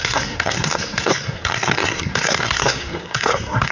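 Several shotguns firing a rapid volley: close to twenty sharp, overlapping reports in about four seconds.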